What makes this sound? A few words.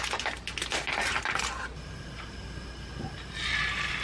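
chopsticks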